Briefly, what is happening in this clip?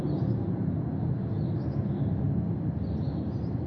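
Metro-North diesel-hauled Shoreliner train passing through the station, a steady low rumble. A bird chirps over and over above it.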